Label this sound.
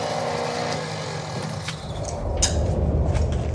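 wood lathe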